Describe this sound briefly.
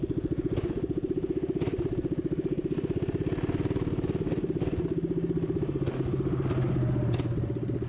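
Mini bike engine, fitted with an exhaust header and a 22 mm racing Mikuni carburetor, running hard under way on a speed run.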